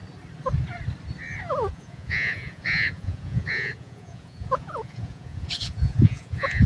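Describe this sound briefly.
Grey francolin calling.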